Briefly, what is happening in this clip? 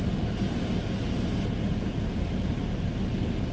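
Steady low rumble of a stationary car heard from inside the cabin, from the running engine or climate fan.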